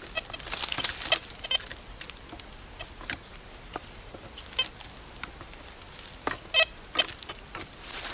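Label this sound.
metal detector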